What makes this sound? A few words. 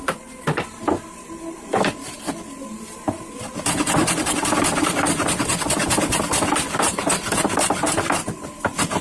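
hand plane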